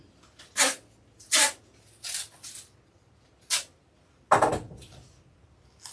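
Handling noises from someone moving about and picking things up: a series of short rustles and clatters about once a second, with a louder thump about four and a half seconds in.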